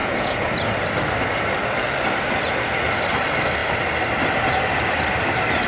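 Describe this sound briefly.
Steady hiss of steam escaping from a Southern Railway Q class 0-6-0 steam locomotive as it moves slowly, with no exhaust beats heard.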